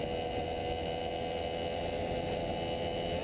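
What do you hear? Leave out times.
1971 Tunturi Maxi moped's small two-stroke engine running under way.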